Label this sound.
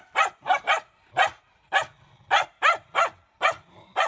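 dog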